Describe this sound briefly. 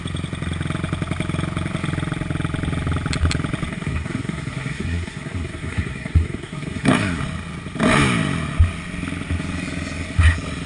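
Yamaha YZ250F dirt bike's single-cylinder four-stroke engine running at low revs.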